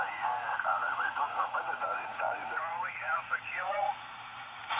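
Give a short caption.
Single-sideband voice on the 20-metre amateur band coming through the R-2322/G military HF receiver's loudspeaker: a thin, narrow-band voice over steady hiss.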